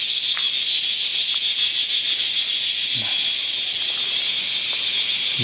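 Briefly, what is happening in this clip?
Loud, steady, high-pitched buzzing chorus of cicadas, with a few faint snaps and rustles of undergrowth.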